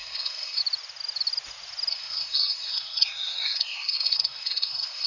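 Crickets chirping in a steady fast rhythm, about four to five high chirps a second, over a hiss of outdoor ambience. A brief high whistle slides down in pitch about halfway through.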